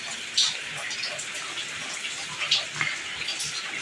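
Steady rain hiss with scattered sharp drips and splashes.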